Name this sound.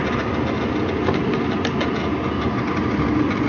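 coffee maker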